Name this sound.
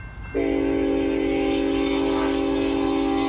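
train horn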